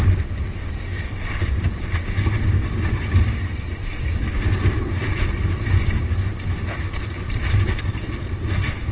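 Wind buffeting the microphone: a low, gusty rumble with a few faint knocks.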